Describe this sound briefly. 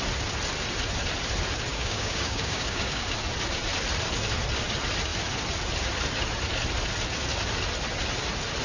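Steady rain falling: a dense, even hiss of rain with countless small drop ticks, holding the same level throughout.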